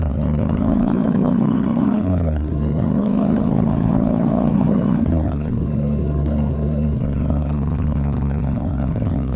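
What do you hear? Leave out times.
Triumph Scrambler 1200 XC's 1200 cc parallel-twin engine on the move.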